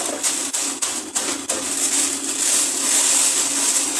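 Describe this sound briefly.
Pot of fish curry boiling on a gas stove: a dense crackling hiss of bubbling and popping, dropping out briefly a few times.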